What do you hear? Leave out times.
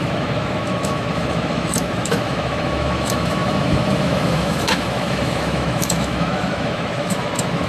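Scattered sharp clicks and snips of wire cutters working at the rubber insulation sleeve on an inverter's heat-sink wire, about ten in all.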